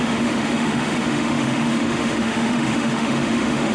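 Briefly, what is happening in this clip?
Sonofresco fluid-bed coffee roaster's blower running steadily in its cool-down cycle with the gas off, pushing air through the freshly roasted beans: a loud, even rush of air with a steady low hum.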